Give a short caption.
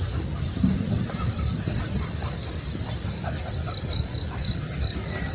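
Meadow insects chirring in a steady, fast pulse.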